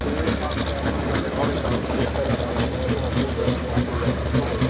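Heavy diesel engine of a pulling tractor running steadily at a low speed, a deep drone with a regular throb of about three pulses a second, not revving up. It cuts in abruptly a fraction of a second in.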